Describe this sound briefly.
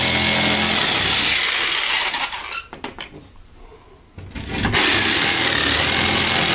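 Corded Black & Decker jigsaw cutting through OSB sheathing, its blade buzzing through the board. It runs in five long stretches, with four short stops between them.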